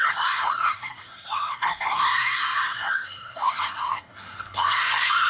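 Two women screaming and laughing on a fast amusement-park ride: repeated high-pitched shrieks that rise and fall. They are loudest at the start and again about four and a half seconds in.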